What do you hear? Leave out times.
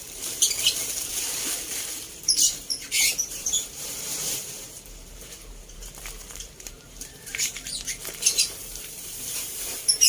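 Yellow millet seed pouring from a plastic bag onto a heap of grain in a plastic basin: the seeds pattering down as a steady hiss, with the bag crinkling in short bursts again and again.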